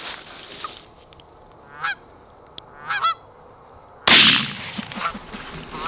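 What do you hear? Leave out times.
Canada geese honking repeatedly in short arched calls.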